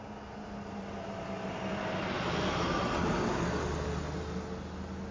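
Road traffic: a vehicle passes close by, its engine and tyre noise swelling to a peak about two and a half seconds in and then fading, over a steady low engine hum.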